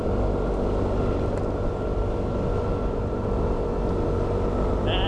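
Motorcycle riding along at a steady pace: the engine running under a heavy low rumble of wind on the microphone. A high-pitched tone comes in near the end.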